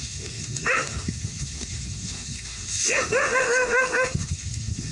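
A dog barking: one bark about a second in, then a quick run of about eight barks around three seconds in, over a steady low rumble.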